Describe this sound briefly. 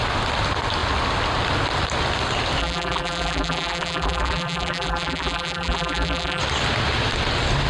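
Light rain falling: a steady soft hiss with scattered, irregular ticks of single drops, picked up by homemade binaural earbud microphones.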